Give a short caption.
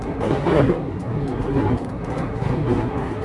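JR East E233-series electric train heard from inside motor car MoHa E233-1419 while running between stations. A steady rumble runs throughout, with the wheels clicking over rail joints again and again.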